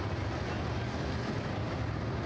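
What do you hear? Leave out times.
A pack of dirt-track race car engines running together, their pitch rising and falling as the cars sweep past.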